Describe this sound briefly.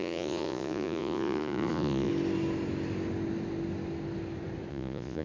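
City road traffic at a busy intersection.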